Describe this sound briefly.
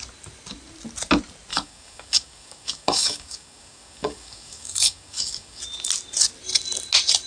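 Pink foam-bead slime (floam) being squeezed and kneaded by hand, giving irregular crackling clicks and squishes.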